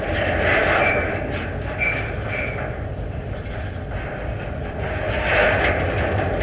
Utena, Lithuania, metalic water tower
abandoned metalic watertower from soviet era. contact microphones placed on its body
Utenos rajono savivaldybė, Utenos apskritis, Lietuva, 18 September 2019